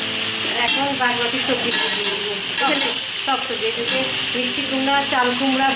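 Metal spatula stirring and scraping spice paste that sizzles in oil in a steel karahi, the masala being sautéed; about three and a half seconds in, chopped vegetables are tipped into the pan.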